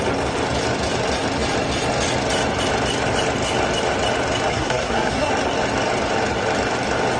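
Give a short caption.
United heavy-duty belt-driven lathe running with its four-jaw chuck spinning while a cutting tool turns a metal shaft, a steady, loud mechanical rattle and whir.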